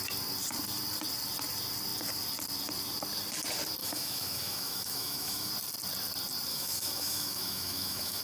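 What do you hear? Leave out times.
Steady high-pitched chirring of insects, with scattered sharp clicks and ticks.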